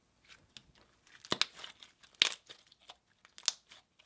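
Pink slime squeezed and folded between fingers, giving a run of wet pops and crackles; the three loudest pops come about a second apart.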